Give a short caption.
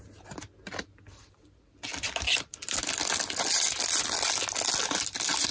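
A plastic-wrapped 46-card Topps Update jumbo pack of baseball cards being torn open.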